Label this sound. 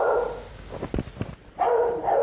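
dog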